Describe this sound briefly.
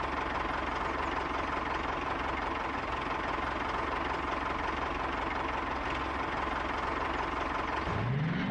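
Tractor engine running steadily, with a low rumble and a faint steady whine.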